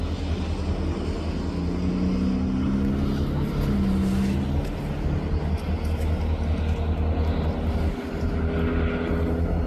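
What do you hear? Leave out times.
Strong wind buffeting the microphone with a heavy low rumble, over a lone diesel locomotive approaching slowly.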